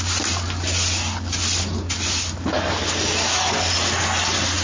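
Scrubbing a surface by hand: a few short rubbing strokes, then about two seconds of steady, continuous rubbing.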